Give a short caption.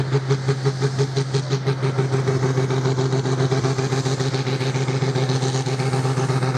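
Tractor-pulling vehicle's engine running hard and steadily.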